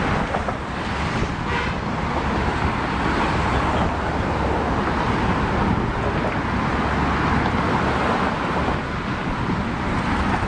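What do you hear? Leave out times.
Steady road-traffic noise from cars on the bridge roadway, with wind rumbling on the microphone.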